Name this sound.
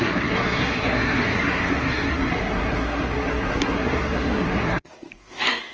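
street ambience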